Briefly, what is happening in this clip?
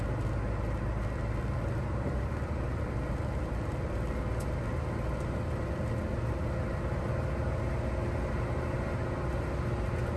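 A Maruti Suzuki Swift heard from inside the cabin while cruising near top speed, about 150 km/h at around 3,000–3,500 rpm. A heavy, steady low rumble carries a faint engine drone.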